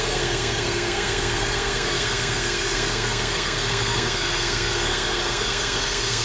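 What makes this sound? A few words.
wood lathe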